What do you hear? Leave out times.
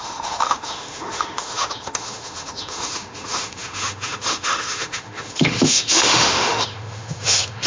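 Tabletop handling noises from painting materials: a stretched canvas shifted on the table and a plastic paint container picked up. Irregular rustling and clicking comes in bursts.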